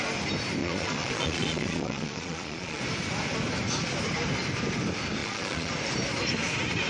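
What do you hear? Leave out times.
Steady traffic noise of a busy downtown street heard from above: taxis and motorcycles running, blended with the murmur of people on the sidewalks.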